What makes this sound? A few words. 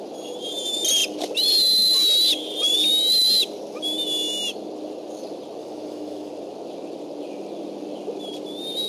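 bald eagle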